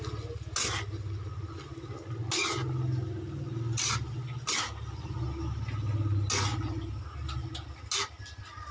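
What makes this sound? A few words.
wok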